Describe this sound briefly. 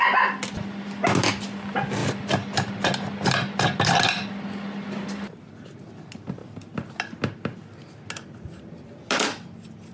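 Metal clinks and knocks of an old air compressor being taken apart by hand.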